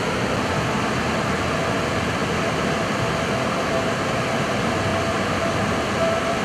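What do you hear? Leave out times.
The Neretva river rushing steadily, an even, unbroken hiss of flowing water.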